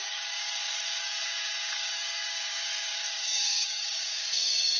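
Benchtop drill press running with a steady motor hum. The bit cuts into the workpiece in two spells as the feed handle is pulled down, about three seconds in and again from about four and a half seconds, each bringing a louder, harsher cutting noise.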